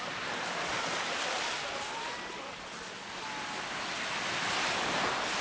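Small sea waves breaking and washing over a fine shingle shore, the surf swelling to its loudest about five seconds in. Faint distant voices of bathers carry over it.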